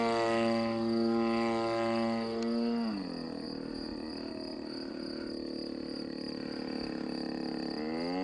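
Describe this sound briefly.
RCGF 26cc two-stroke gasoline engine of a model biplane flying overhead.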